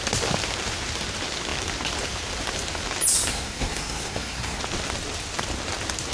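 Rain pattering and dripping on forest leaves, a steady patter scattered with light ticks of drops. About three seconds in, a brief, louder high-pitched swish stands out.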